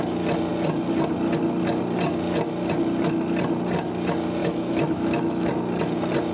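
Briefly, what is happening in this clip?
Metal lathe turning a large block of wood, its tool bit cutting the spinning wood: a rapid, regular ticking as the bit strikes the out-of-round wood on each revolution, over the steady hum of the lathe's motor.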